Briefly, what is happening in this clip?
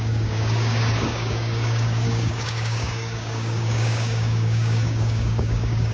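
Small wooden boat's motor running at a steady, unchanging pitch, a constant low hum, with the rush of water along the hull.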